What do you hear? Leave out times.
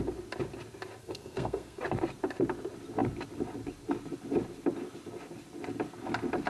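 Irregular clicks, knocks and rattles of a hand screwdriver working and a plastic foosball ball-return track being handled as the track is screwed back onto the underside of the table.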